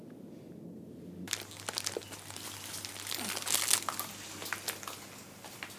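Crinkling and crackling of a plastic crisp packet being handled, a run of sharp irregular crackles over a steady low hum. About a second in it begins abruptly, replacing a low dull rumble of outdoor ambience.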